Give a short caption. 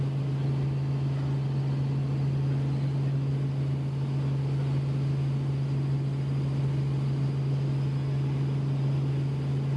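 Helicopter in flight: a steady drone of rotor and engine.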